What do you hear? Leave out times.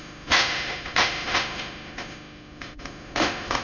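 Skateboard hitting the hard floor after a missed flip trick.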